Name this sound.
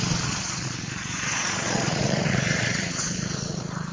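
engine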